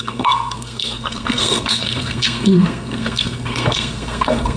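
Wet eating and handling sounds from a seafood boil eaten by hand: scattered small clicks, smacks and squelches of sauce-soaked shellfish and a wooden spoon in a glass bowl of sauce. A brief voiced hum, falling in pitch, about two and a half seconds in.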